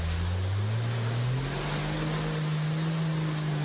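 Lifted Toyota Land Cruiser's engine revving up under load as it churns through mud: the pitch rises over the first second or so, then holds steady. Over it runs a rushing noise of the big tyres throwing mud.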